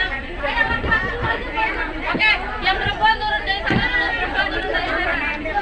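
A group of young children chattering and talking over one another, a jumble of many voices.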